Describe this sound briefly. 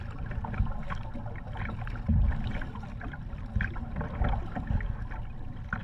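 Double-bladed kayak paddle stroking through calm water beside a plastic sit-in kayak: steady splashing and dripping.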